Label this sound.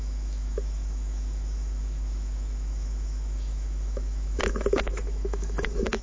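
hum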